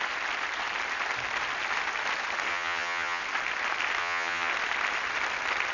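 A large audience applauding, a dense steady clapping that neither builds nor fades.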